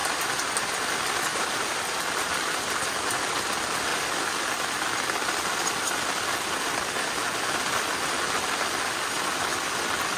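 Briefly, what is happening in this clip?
Steady rain falling, an even hiss with faint scattered drop ticks, unchanging throughout.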